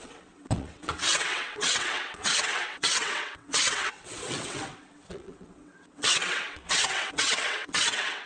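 Ryobi 18-gauge brad nailer firing brads into plywood drawer sides, one sharp shot after another at about two a second, with a pause of about a second past the middle.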